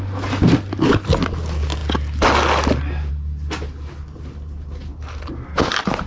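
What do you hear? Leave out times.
Things being handled and moved about in boxes: a run of knocks, thuds and rustling.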